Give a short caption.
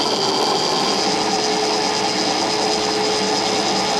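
Fused-filament 3D printer built on a CNC mill table, running as it extrudes plastic.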